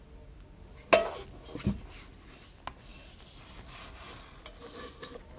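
Gloved hands handling a glass perfume bottle and the metal lid of its tin-can box: a sharp clink a little over half a second in, a softer knock about one and a half seconds in and another near the end, with faint rubbing and small clicks between.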